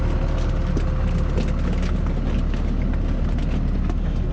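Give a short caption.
Thaco Forland diesel truck's engine running under load as it creeps over cut acacia branches, twigs cracking and snapping under the tyres.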